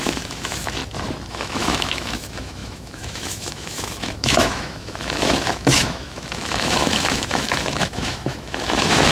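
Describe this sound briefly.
Hands crushing and crumbling pressed cylinders of Ajax scouring powder, corn flour and baby powder, giving irregular soft crunches and the crumbling of dry powder.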